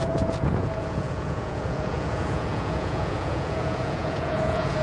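Bus engine and road noise heard from inside the cabin, loud and steady, with a steady whine above the low rumble. A few rattles near the start.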